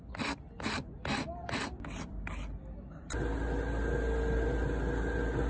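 Hand file rasping back and forth on a wooden knife handle, about two and a half strokes a second. A little over halfway in the filing stops and an electric power tool's motor starts suddenly and runs steadily.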